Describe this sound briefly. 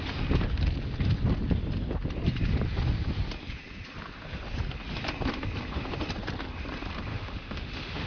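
Mountain bike ridden fast down a dirt flow trail: wind buffeting the microphone over the rush of tyres on dirt, the noise swelling and dropping with speed, with scattered knocks and rattles from the bike over bumps.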